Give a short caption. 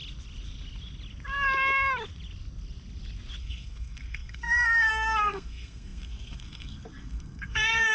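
Stray orange tabby cat meowing repeatedly.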